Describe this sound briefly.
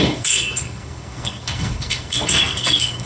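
A small cowbell toy clinking and ringing in short, irregular bursts as an African grey parrot shakes and handles it, with a few sharp knocks among them.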